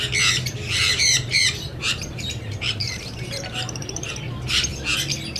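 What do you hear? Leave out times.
Caged blue masked lovebirds squawking.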